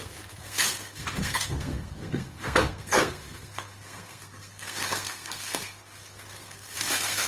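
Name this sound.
plastic wrap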